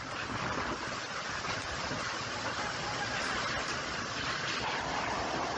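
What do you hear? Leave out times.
Typhoon wind and driving rain.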